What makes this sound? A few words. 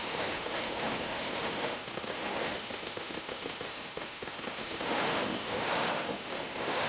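model engine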